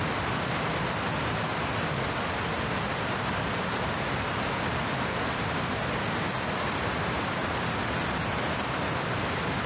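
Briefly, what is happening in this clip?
Steady hiss of rushing water in a wet forest.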